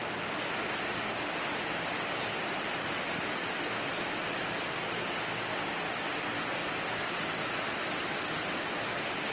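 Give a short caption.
Steady outdoor background noise, an even rush with no distinct events, and faint short high chirps scattered throughout.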